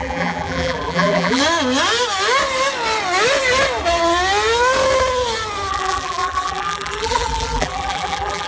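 Williams 2011 Formula 1 car's Cosworth V8 engine revving hard with rapid up-and-down throttle swings, then pulling away with a steadily rising note and a brief break for a gear change about seven and a half seconds in.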